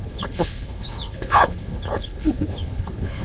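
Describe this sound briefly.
Chickens clucking faintly in short, scattered calls.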